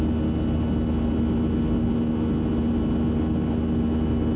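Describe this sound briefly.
Boeing 737-500's CFM56 turbofan engines during the climb after takeoff, heard from inside the cabin over the wing: a steady drone with several even humming tones over it.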